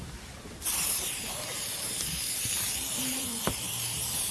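A steady, even hiss that starts suddenly about a second in, with two short knocks near the end.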